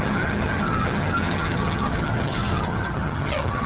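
Fire engine heard from inside its cab in slow traffic: the engine runs steadily under road rumble, with a faint wavering high tone coming and going. Two short bursts of hiss come about two and a half and three and a half seconds in.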